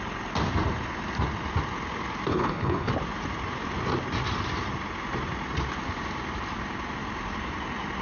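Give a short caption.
A steady mechanical hum, like a motor running, with scattered sharp knocks and clanks over it.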